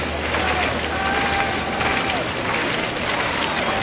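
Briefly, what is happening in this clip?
Ballpark crowd at a baseball game: a steady hum of crowd chatter with scattered shouts and clapping.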